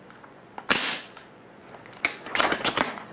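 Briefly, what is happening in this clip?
Amoeba Striker bolt-action airsoft sniper rifle, converted to HPA with a Mancraft SDIK kit and regulated to about 3 bar, firing a string of shots through a chronograph.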